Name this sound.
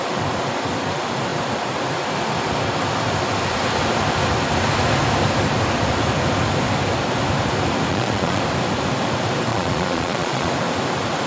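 ocean waves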